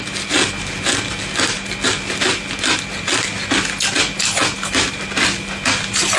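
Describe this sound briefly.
Hard clear ice cubes bitten and crunched between the teeth.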